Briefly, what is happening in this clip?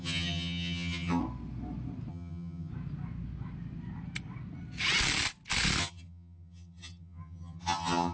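Cordless impact driver running a socket in several short bursts.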